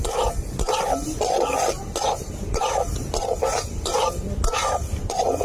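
Metal spatula stirring and scraping dry moong dal around a dry metal kadai: the grains rattle and rustle against the pan in repeated strokes, about two a second, with a few sharp clicks of the spatula on the pan. The dal is being dry-roasted.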